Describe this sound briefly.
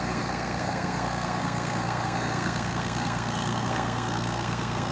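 Crawler bulldozer's diesel engine running steadily as the machine pushes soil with its blade.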